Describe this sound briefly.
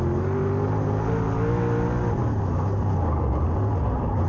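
Dirt late model race car's V8 engine heard from inside the cockpit at racing speed.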